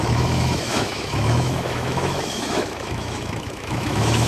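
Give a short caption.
Diesel engine of a JCB 3DX backhoe loader running and working under load, its note rising and falling.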